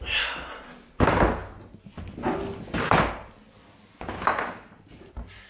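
A large, heavy cardboard monitor box being lifted and set down on a table: cardboard scraping and rubbing with several dull thuds, the loudest and deepest about a second in.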